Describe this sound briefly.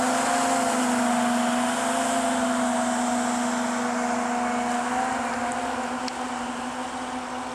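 Homemade electric jet-drive kayak speeding up.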